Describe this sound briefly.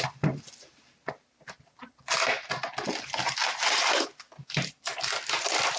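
Hands tearing and crinkling the wrapping of a sealed box of hockey trading cards as it is opened and its packs are taken out, in irregular rustling bursts with small clicks and taps.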